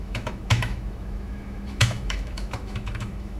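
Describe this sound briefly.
Computer keyboard typing: irregular keystroke clicks, a few struck harder than the rest, as a line of code is entered.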